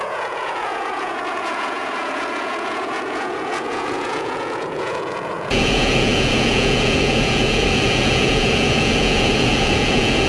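F-4 Phantom II jet passing overhead, its engine noise sweeping in a phasing whoosh as it goes by. About five seconds in it cuts abruptly to a much louder, steady rushing roar of engine and airflow as heard inside the jet's cockpit.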